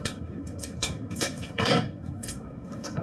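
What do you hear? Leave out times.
Irregular sharp clicks and crinkles of hands handling items and plastic packaging on a tabletop.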